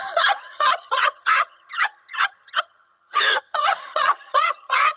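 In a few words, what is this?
laughter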